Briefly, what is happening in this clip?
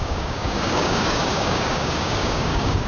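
Wind buffeting the microphone in uneven gusts over choppy water, with waves breaking and washing against a breakwall.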